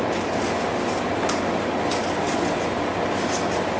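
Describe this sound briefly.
Knife shaving the peel off a fresh cucumber by hand: a string of faint, short scraping clicks, irregular in spacing, over a steady room hum.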